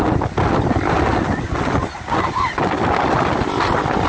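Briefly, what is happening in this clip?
Seafront street ambience.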